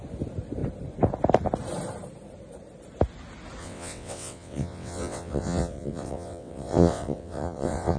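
Snow shovel with a plastic blade scraping and pushing through fresh snow, in a run of irregular scrapes and crunches, with a sharp knock about three seconds in.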